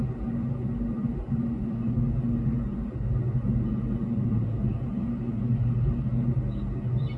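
A steady low hum with a low rumble under it, holding one even pitch, and a few faint ticks near the end.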